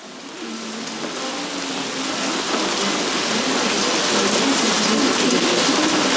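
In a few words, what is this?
rain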